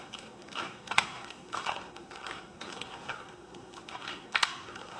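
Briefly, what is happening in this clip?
Plastic layers of a 2x2 mini Rubik's Cube turned quickly by hand, a run of irregular clicks and clacks, a few of them sharper, as the last algorithm of the solve is worked through.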